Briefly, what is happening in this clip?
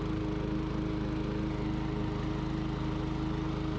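Lawnboy 10310 push mower with a repowered Tecumseh LV195EA four-stroke engine, running steadily while mowing.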